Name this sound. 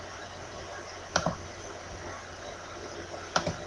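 computer mouse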